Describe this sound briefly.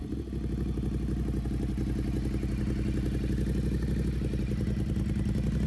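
Ducati Monster 1200S's L-twin engine running through an SC Project slip-on exhaust with the bike standing in neutral.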